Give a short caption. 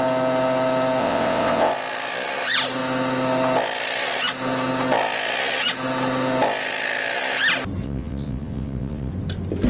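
Pneumatic impact wrench on a truck's rear-wheel lug nuts.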